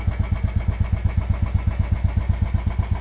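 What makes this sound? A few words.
motorcycle engine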